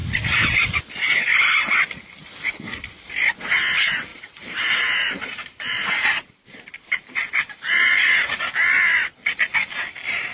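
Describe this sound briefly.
Dogs mauling a cornered wild animal: bursts of snarling and short high-pitched squeals come and go irregularly, with scuffling in dry leaves between them.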